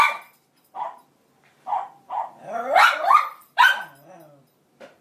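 Cairn terrier barking in a run of short barks about a second apart, with a rising whining cry about three seconds in. She is crying and barking to get her bed back from the other dog.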